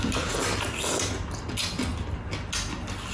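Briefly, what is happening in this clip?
Two people eating watermelon and crispy pork knuckle: wet chewing, lip smacks and slurps of juicy watermelon, with many short clicks throughout.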